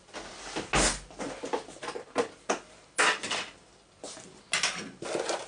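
A few faint, scattered knocks and clicks of kitchen things being handled, the loudest about half a second in; near the end a plastic container is picked up.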